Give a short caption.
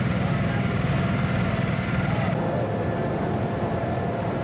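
Fire-service vehicle engines and spray pumps running steadily during disinfectant spraying: a loud, even drone with a steady whine.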